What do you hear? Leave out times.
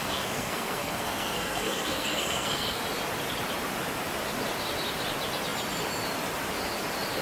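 Birds chirping, many short high calls scattered throughout, over a steady hiss of background noise.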